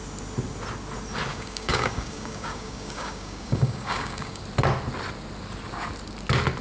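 Flatbreads being flipped on an oiled electric griddle with silicone tongs: several sharp taps and slaps as the tongs and breads meet the hot plate, over a faint steady sizzle.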